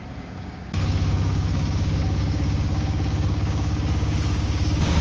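Auto-rickshaw engine running steadily, heard from inside the open cab as it drives along a flooded road, with a steady rushing hiss over it. It cuts in suddenly about a second in.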